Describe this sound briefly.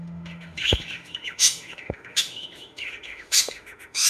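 Budgerigar chirping.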